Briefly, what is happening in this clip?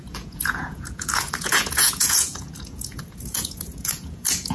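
Close-miked eating of whole shell-on garlic butter shrimp: irregular crunches and wet clicks of biting and chewing through the shells.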